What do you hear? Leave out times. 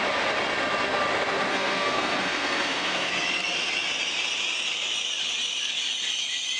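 Trenitalia Frecciabianca express train, hauled by a streamlined electric power car, running through a station at speed with its coaches rattling over the track.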